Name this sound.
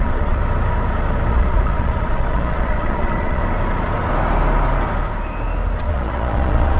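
truck engine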